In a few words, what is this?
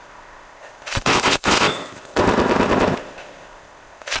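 grenade launcher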